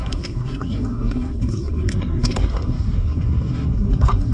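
Small waves lapping and slapping against a plastic kayak hull, with many small splashy ticks over a low rumble, and a steady low hum underneath.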